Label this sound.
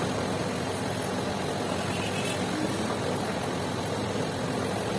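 lathe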